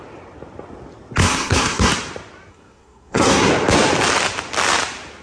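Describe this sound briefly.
Backyard aerial fireworks going off.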